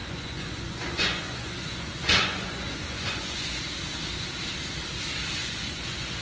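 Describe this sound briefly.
Fiber laser cutting machine cutting stainless steel sheet: a steady hiss broken by about seven short, sharp bursts.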